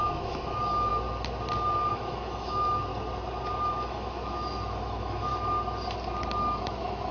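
Garbage truck's reversing alarm beeping at an even pace, about one beep a second, over the truck's engine running.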